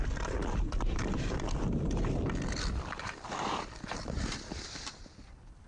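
Hockey skates scraping and striding on outdoor pond ice, with the stick tapping the puck in a run of sharp clicks and wind rumbling on the body-worn camera's microphone. A louder knock a little over three and a half seconds in comes at the shot on the goalie, and the skating quietens toward the end.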